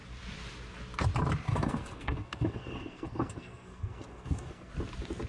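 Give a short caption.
Scattered clicks and knocks of fishing tackle being handled in a boat while a crappie jig is rigged and cast.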